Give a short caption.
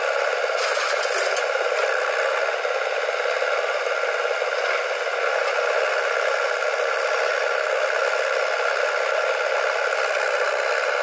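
JCB 3DX backhoe loader's diesel engine running steadily under load as the backhoe digs and swings.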